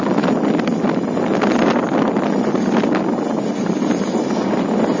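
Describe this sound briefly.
Steady rumble of a passenger train running on the track, heard from the side of the moving train, with wind buffeting the microphone.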